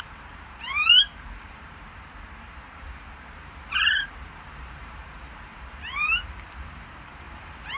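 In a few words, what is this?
myna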